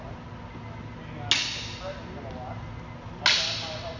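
Two sharp cracks of single sticks striking during sparring, about two seconds apart, the second slightly louder, each trailing off in the echo of the gym hall.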